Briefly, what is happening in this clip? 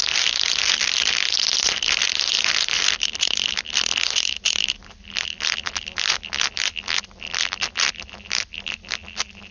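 Coins chattering on a block of dry ice: a steady high whine over a fast rattle, as the dry ice turning to gas beneath the metal makes the coins vibrate and bounce.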